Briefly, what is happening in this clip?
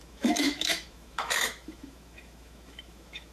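A handful of short handling sounds of craft things on a tabletop: a hot glue gun set down and a glass mason jar picked up and turned.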